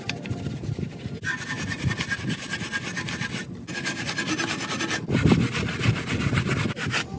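Wheel-cleaning brushes scrubbing a soapy alloy wheel: a continuous rubbing and swishing of bristles against the spokes and rim that swells and fades with each stroke.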